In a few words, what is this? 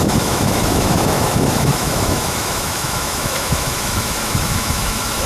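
wind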